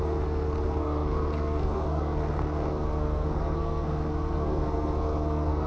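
Light aircraft's piston engine and propeller running steadily at power, a constant drone with rushing wind noise, heard close to the engine cowling during a go-around. It starts abruptly at the very beginning.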